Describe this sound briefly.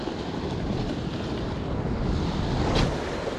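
Ocean waves washing against rocks, a steady surf noise, with wind buffeting the microphone.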